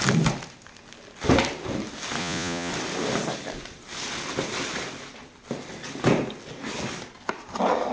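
Plastic packaging rustling and crinkling while items are pulled out, with cardboard boxes knocking a couple of times.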